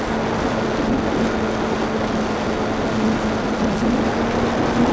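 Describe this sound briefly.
Multiplex FunCub RC model plane in flight, heard from its onboard camera: the electric motor and propeller hum at a steady pitch under heavy wind rush over the microphone.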